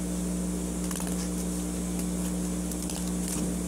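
A few faint, sparse clicks and rustles from handling the folded paper and scissors, over a steady low hum.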